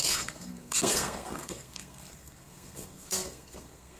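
A slotted metal spoon stirring milk-soaked fried bread in a metal pot, scraping and knocking against the pot's sides. There are a few sharp clinks: the loudest right at the start, another about a second in, and two more in the last second and a half.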